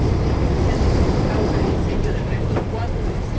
Omnibus, Montevideo, Uruguay - noticias sobre el terremotio de japon
While the bus is going downtown the radio is playing the news